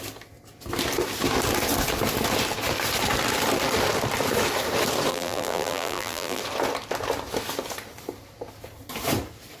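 Plastic sugar bag being crinkled and folded up, a dense crackling that lasts several seconds, followed by a few separate rustles and knocks near the end.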